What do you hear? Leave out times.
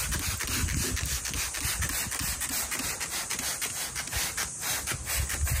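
Hand scrubbing of a metal boat-trailer frame with a sponge scourer: a fairly faint run of quick rubbing strokes, over an uneven low rumble.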